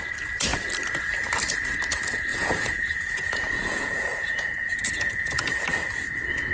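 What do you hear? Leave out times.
Sharp clicks and scrapes of a knife whittling a small wooden wedge stick, over a steady high-pitched drone of night insects such as crickets.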